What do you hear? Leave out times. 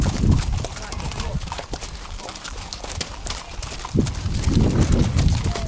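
Horses' hooves clip-clopping on a dirt track as several ridden horses walk past, with a horse whinnying and people's voices among them.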